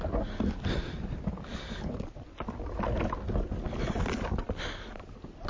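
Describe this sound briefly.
Branches and brush crackling, snapping and scraping right against a helmet camera, with irregular knocks and rustles, as riders push through a thicket to reach a dirt bike down in the undergrowth.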